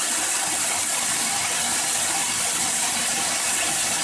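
Water running steadily from a kitchen faucet through a hose into a DIY filter bucket.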